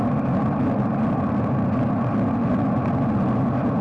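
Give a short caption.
Steady, loud road noise heard from a moving bicycle on a wet city avenue: traffic and tyre noise with no separate events standing out.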